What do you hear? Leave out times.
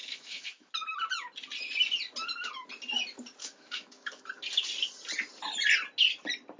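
Hamleys talking plush unicorn repeating speech back in a sped-up, high-pitched squeaky voice, in many short bursts.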